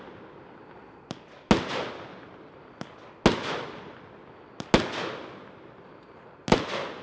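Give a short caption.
A 16-shot Epic 'Beast' consumer fireworks cake firing.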